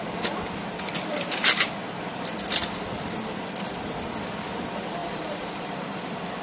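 Cardboard pencil box handled and an eraser taken out of it: a quick cluster of light clicks and rustles in the first three seconds, then only faint steady background noise.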